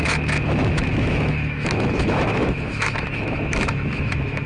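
Side-by-side UTV engine running steadily at road speed, with wind noise and frequent sharp clicks and rattles throughout.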